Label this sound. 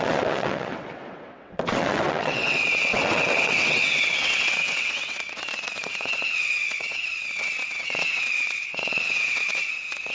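fireworks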